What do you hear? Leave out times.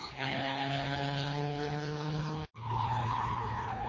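Car engine held at high revs with tyres squealing and skidding, as in a drift or burnout.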